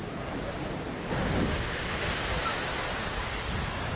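Outdoor seaside rush of wind and surf, with no distinct tones. It swells for about a second a little over a second in.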